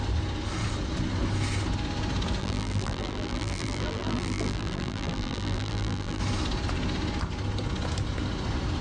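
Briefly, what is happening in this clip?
Steady hum of idling outboard engines under wind and water noise.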